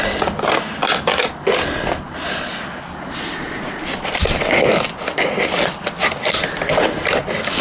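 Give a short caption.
Plastic-handled garden scissors clicking and snipping irregularly, with a few louder clacks.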